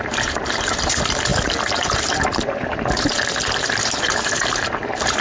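Pot of spinach soup with chunks of meat bubbling at a boil: steady bubbling with scattered small pops.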